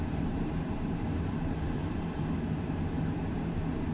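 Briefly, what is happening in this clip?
A steady low machine hum.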